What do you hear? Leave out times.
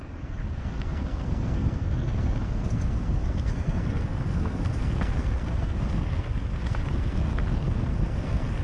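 Wind buffeting a helmet-mounted GoPro Hero 5 Session's microphone, mixed with knobbly tyres rumbling over a dirt trail, as a Kona Dawg Deluxe mountain bike descends at speed.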